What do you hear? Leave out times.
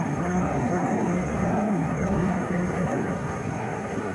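A dredge barge's engine running steadily under way, a loud, even drone.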